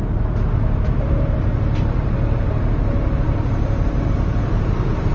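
TCM forklift engine running steadily while carrying a load, with a faint held tone through the middle and a short hiss near the end.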